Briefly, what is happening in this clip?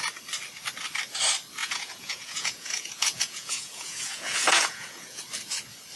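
Large-handled arthritis scissors cutting through printed paper.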